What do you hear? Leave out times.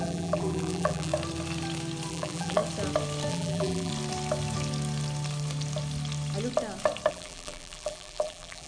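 Sliced onions sizzling as they fry in hot oil in a non-stick pot, stirred with a wooden spatula that clicks and scrapes against the pot now and then.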